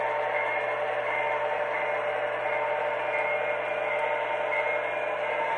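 Lionel O gauge model diesel locomotive running along three-rail track, making a steady mechanical running noise with a few held tones.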